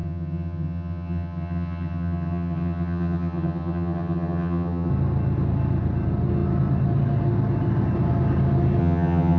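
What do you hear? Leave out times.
BNSF freight train passing close by.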